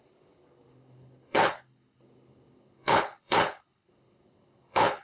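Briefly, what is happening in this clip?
BB gun shots, thirteen in all.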